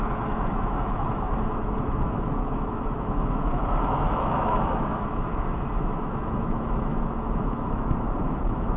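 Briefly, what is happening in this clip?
Steady road and engine noise of a car driving at highway speed, heard from inside the cabin, swelling briefly a few times.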